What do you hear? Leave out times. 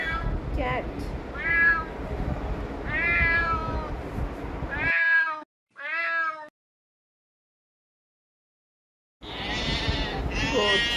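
Cats meowing over and over: a run of about five meows, two short ones.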